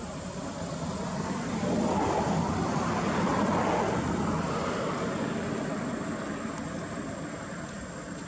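An aircraft passing overhead: a rumble that builds for about two seconds, peaks, then slowly fades.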